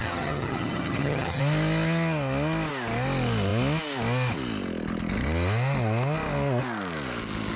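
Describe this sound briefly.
Makita EA7900P 79cc two-stroke chainsaw running and cutting small trees: the engine revs up to a high pitch, sags as the chain loads in the wood, and climbs again, over and over.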